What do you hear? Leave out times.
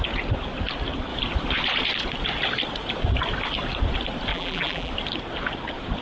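White-tailed deer wading into shallow pond water.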